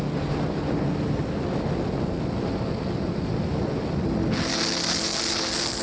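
Wind buffeting the microphone on a moving vehicle, with steady engine and road noise beneath. About halfway through, a high, steady shrill sound joins in.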